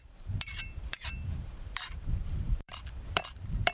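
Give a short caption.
Steel cleaver chopping and scraping on a wooden chopping block, sharp knocks.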